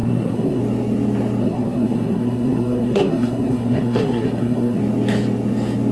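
Kitchen room tone: a low steady hum, with one light knock about three seconds in and a few fainter clicks of handling.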